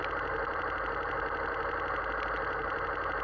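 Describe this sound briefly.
Motorcycle engine idling steadily, with a few light ticks scattered through it.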